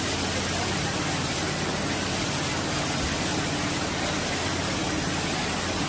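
Fast-flowing floodwater rushing and churning past, a steady, even rushing noise.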